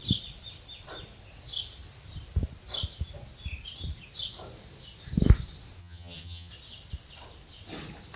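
Small birds chirping, with two quick high trills, over faint rustling and a few short low thumps from a bull pulling hay from a rack; the loudest thump comes about five and a half seconds in.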